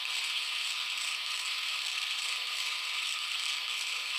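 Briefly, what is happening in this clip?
Sound decoder in a Jouef CC 70002 model locomotive playing the locomotive's cooling-fan sound through the model's small speaker.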